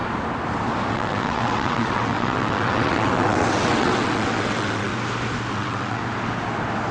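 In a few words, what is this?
traffic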